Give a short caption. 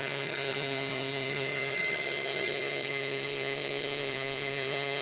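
Stihl handheld leaf blower's two-stroke engine coming up to full throttle.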